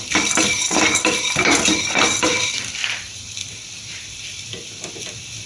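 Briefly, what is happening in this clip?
A utensil stirring and scraping shallots, garlic and ginger as they fry in oil with mustard seeds in a metal pan, over a faint sizzle.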